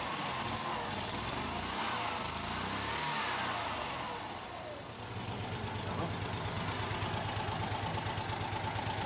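Mazda R360's small 356 cc air-cooled four-stroke V-twin engine revved three times, its pitch rising and falling. About five and a half seconds in it settles to a steady idle with a fast, even pulse.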